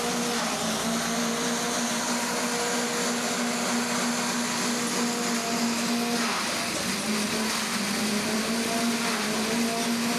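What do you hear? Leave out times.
Grass chopper driven by a small engine running fast and steady, with a constant hiss of stalks being shredded.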